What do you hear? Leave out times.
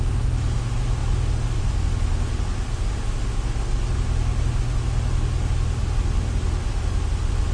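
A steady low hum with a faint hiss over it, unchanging for the whole stretch.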